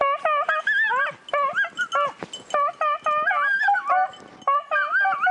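Two beagles baying with rapid, high-pitched yelps, several a second and overlapping, as they run a hare's track through deep snow.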